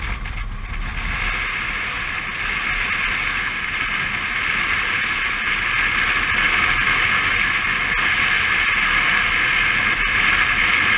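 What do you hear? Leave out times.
Suzuki V-Strom 650 motorcycle riding along, its V-twin engine running under a steady rush of wind and road noise on the microphone.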